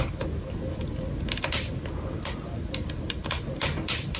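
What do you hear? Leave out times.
Wood fire crackling inside a wood-burning stove.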